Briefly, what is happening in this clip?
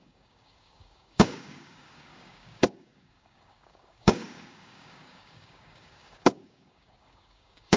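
Cutting Edge Fireworks 'Patriotism' multi-shot cake firing.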